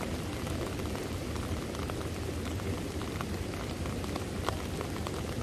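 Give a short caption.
Steady rain patter with fine crackling drops.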